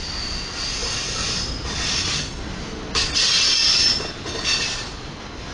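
Freight train's double-stack container well cars rolling past with a steady low rumble of wheels on rail. Over it come bursts of high-pitched wheel squeal and hiss: the loudest lasts about a second, just past the middle, and a shorter one follows soon after.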